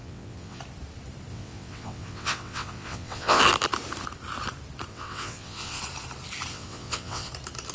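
Close handling of a small plastic container: a short clatter and rustle about three and a half seconds in as it is opened, then light scattered clicks and a soft crunchy rattle as sprinkles are poured out onto slime.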